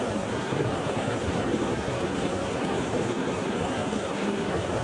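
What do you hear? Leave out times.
A small mountain brook rushing and splashing over boulders in a close white-water cascade: a steady, even water noise.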